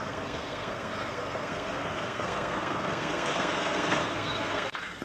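A motor vehicle's engine running close by in the street, with a steady hum under a wash of noise, growing louder and then cutting off suddenly about four and a half seconds in.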